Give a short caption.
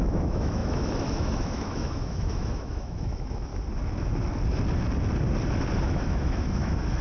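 Wind rushing over the microphone of a camera moving downhill on skis.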